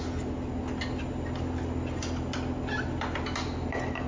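Scattered light clicks and knocks of a wooden strip being handled and set against the metal table and fence of a Festool sliding miter saw, which is switched off, over a steady low hum.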